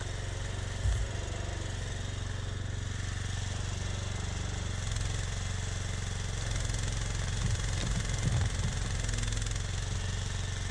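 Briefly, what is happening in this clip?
Springer Max Pro mini excavator's engine running steadily as the machine digs out and lifts a tree stump, with a few brief knocks along the way.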